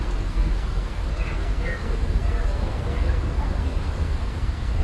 People with children enjoying a sunny Sunday in a park in the city. Noise of a water game, some traffic, 2:30 PM chimes of the town hall clock. Sony PCM-A10 recorder with Soundman OKM II Klassik microphone and furry windjammer.